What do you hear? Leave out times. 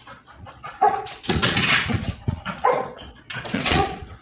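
Labrador puppy searching a plywood scent wall: repeated noisy bursts of sniffing and scuffling against the wall.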